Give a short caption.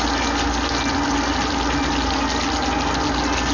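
Tomato spaghetti sauce boiling hard in a frying pan, thick bubbles popping steadily, over a constant low hum.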